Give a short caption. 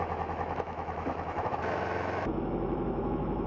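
Honda CB500X parallel-twin motorcycle engine running as the bike rides through town traffic.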